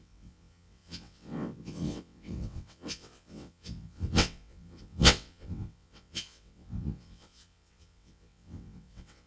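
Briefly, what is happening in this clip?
Knife blade carving a bar of soap: irregular scraping strokes as curls are shaved off, with sharp crisp clicks as the blade cuts through.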